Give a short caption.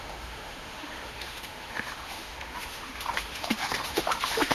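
Shallow stream running steadily.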